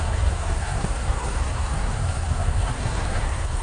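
Chuck roasts sizzling on the grate of a gas sear box searing at about six to seven hundred degrees: a steady crackling hiss over a constant low rush.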